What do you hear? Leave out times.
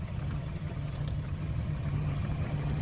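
Land Rover Discovery 5 engine running low and steady as the SUV creeps down a steep dirt hill in first gear (D1), at about 8 to 9 km/h.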